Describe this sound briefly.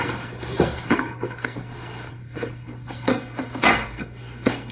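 Cardboard box being opened and handled: scattered sharp knocks and scrapes with rustling of cardboard.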